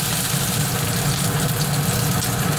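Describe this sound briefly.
Horse mackerel fillets frying flesh-side down in a thin layer of vegetable oil in a nonstick frying pan: a steady sizzle with fine crackling, slowly getting quieter.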